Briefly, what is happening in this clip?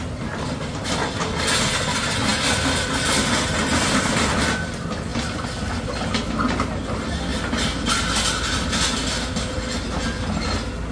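Heavy diesel machinery running steadily.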